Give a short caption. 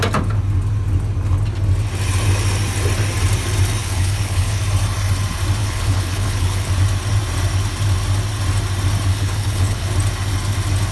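A mild-cammed 383 big-block V8 idling steadily.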